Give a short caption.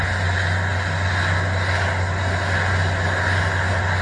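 John Deere 9RT 520 track tractor's diesel engine running steadily under load while it pulls a chisel plow, a constant low drone.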